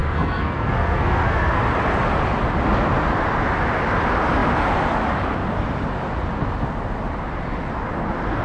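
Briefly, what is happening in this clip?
City road traffic: car engines and tyres running on a wide road.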